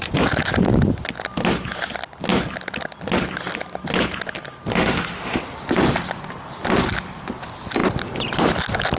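A glue-on dent-puller tab being yanked again and again on a car's dented front bumper, giving an irregular series of sharp cracks and snaps with dull thuds under some of them.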